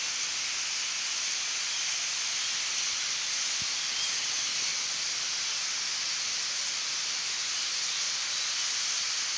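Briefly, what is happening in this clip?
A vast roost of starlings chattering all at once in the trees, thousands of calls blending into one dense, steady hiss as the flock gathers to leave the roost.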